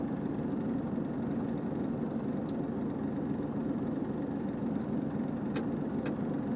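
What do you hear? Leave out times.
A boat's engine running steadily, heard from on board as an even low drone.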